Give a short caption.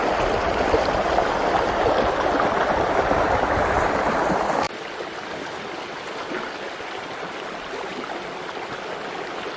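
Small rocky stream rushing and splashing over stones in a steady rush of water.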